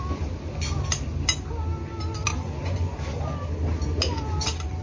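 Food-stall ambience: scattered clinks of plates and cutlery, faint background voices, and a steady low rumble underneath.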